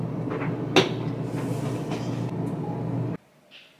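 Washing machine running with a steady low hum, and one sharp knock about a second in. The hum cuts off suddenly a little before the end.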